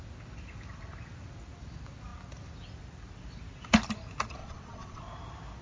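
A freshly unhooked catfish dropped into a plastic bucket of fish: a sharp knock about four seconds in and a lighter one just after, over a steady low rumble.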